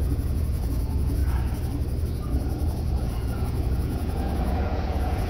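Faber-Castell Ecolápis neon coloured pencil rubbing and scratching on paper as a circle is shaded in with continuous short strokes, over a steady low hum.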